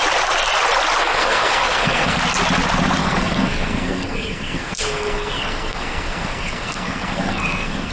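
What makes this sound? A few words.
stream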